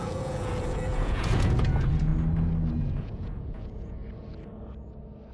Sound effects > Other
Effects recorded from the field.